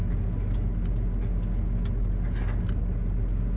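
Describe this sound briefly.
John Deere 2154D log loader's diesel engine running steadily, heard from inside the cab while the machine is being operated.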